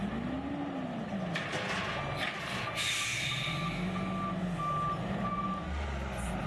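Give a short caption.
Automated side-loader garbage truck at work, its engine revving up and down over and over as the hydraulic arm lifts and dumps a cart.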